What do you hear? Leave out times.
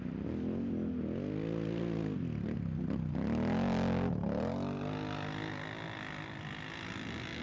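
Several race quads (sport ATVs) with single-cylinder four-stroke engines revving hard and accelerating past, one engine after another, their pitch rising and falling again and again as the riders work the throttle.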